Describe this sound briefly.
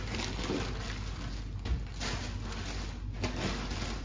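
Plastic roasting bag crinkling and rustling as it is handled and rosemary is added to the marinating lamb.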